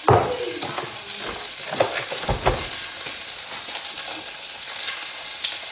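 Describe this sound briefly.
Skirt steak searing in a hot pot with a faint steady sizzle, under a series of knocks and clunks as the slow cooker's crock is handled.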